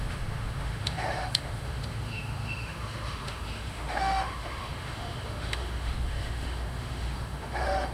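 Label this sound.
chicken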